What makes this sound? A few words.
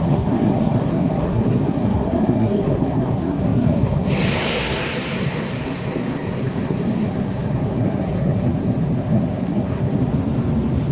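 machinery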